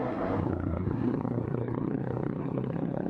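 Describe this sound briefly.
Kayo dirt bike engine running just after starting.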